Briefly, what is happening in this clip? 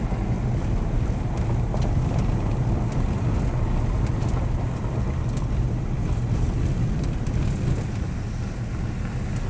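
Vehicle cabin noise while driving on a gravel road: a steady low engine and tyre rumble.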